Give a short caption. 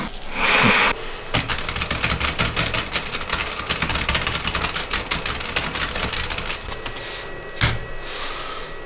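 Fast typing on a laptop keyboard.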